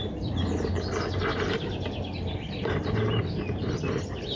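Small birds chirping and twittering over a faint steady low drone from a distant tractor working the field, with a single sharp click a little under three seconds in.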